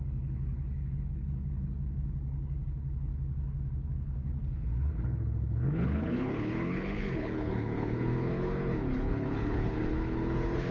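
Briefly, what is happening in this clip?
Car engine running steadily at low revs.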